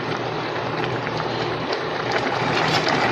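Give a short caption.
Snake gourd kootu simmering in an aluminium kadai on a gas stove: a steady hiss with faint small pops.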